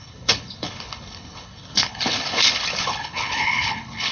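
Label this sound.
mortar and pestle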